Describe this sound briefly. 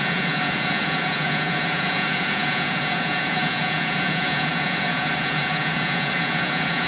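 Shop vacuum running steadily, its hose sucking dirt and debris out of a sliding glass door's aluminum bottom track.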